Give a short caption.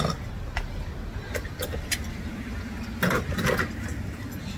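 Scattered knocks and clicks from an aluminium stepladder being stepped on and window-cleaning gear being handled, over a steady low outdoor rumble.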